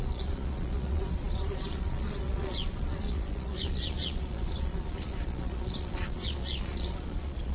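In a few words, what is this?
insect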